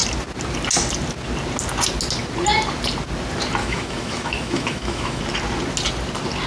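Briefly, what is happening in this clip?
A man chewing boiled seafood close to the microphone: wet mouth sounds with irregular sharp clicks and smacks between bites.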